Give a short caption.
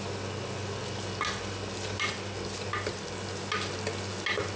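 Wooden spatula knocking and scraping against the sides of an aluminium pressure cooker while stirring a fried onion and tomato masala.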